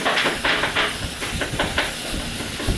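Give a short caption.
Compressed-air spray gun hissing as it sprays polish onto wood, the hiss swelling and dropping in short pulses as the trigger is worked, with a low rumble now and then.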